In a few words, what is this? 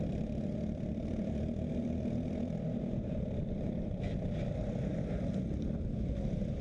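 kart engine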